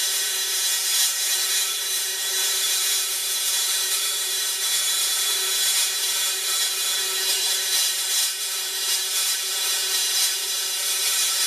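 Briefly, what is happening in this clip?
AC TIG welding arc on thin aluminum diamond plate, run on a triangular wave at about 200 Hz.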